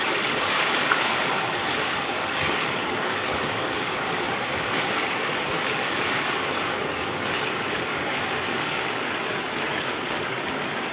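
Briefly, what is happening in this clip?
Marinated mutton pieces deep-frying in hot oil in an aluminium karahi over a wood fire, the oil sizzling and bubbling steadily.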